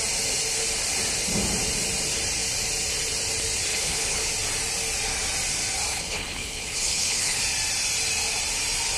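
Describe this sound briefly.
A steady hissing noise.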